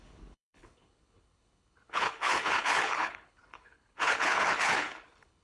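A person calling a cat with rapid 'pspsps' hisses, two runs each about a second long.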